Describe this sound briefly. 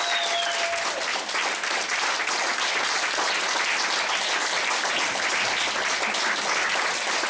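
Audience applauding steadily, many hands clapping at once.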